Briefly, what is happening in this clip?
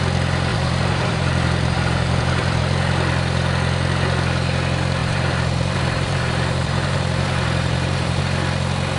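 Farmall 140 tractor's four-cylinder engine running at a steady speed while the tractor drives: a constant low drone that does not change in pitch or level.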